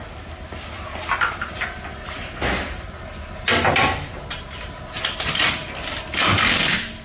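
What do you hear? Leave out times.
Impact wrench rattling in short bursts as it runs the lug nuts of a truck's aluminium wheel tight.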